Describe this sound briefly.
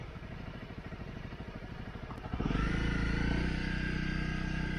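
Honda CRF250L dual-sport motorcycle's single-cylinder engine running steadily while riding on gravel.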